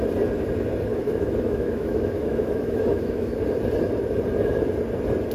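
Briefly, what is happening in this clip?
Homemade used-oil burner stove running on forced air from its electric blower fan: a steady rushing roar of fan and burning flame.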